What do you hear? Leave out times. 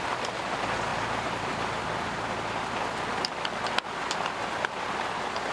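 Steady hiss of rain pouring down on the tent.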